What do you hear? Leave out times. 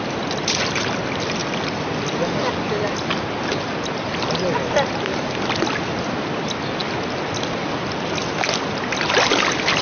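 Shallow pond water splashing and sloshing as hands and legs churn through it while feeling for fish among the weeds, over a steady hiss.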